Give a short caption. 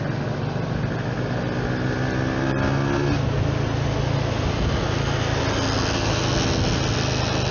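A vehicle's engine running steadily while on the move along a road, with wind noise.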